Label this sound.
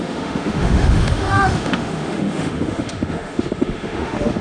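wind noise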